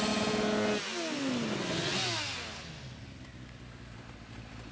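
Motorcycle engine revved hard during a tyre-smoke burnout: the pitch sweeps up sharply, holds high for about a second, then falls away as the throttle is released and drops to a lower, rougher running sound.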